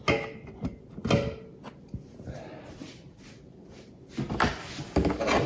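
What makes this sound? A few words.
beverage can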